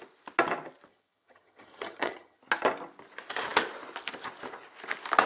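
Corrugated cardboard shipping box being pulled open by hand, its flaps bent and torn: irregular bursts of rustling, scraping and tearing cardboard, with a brief pause just over half a second in.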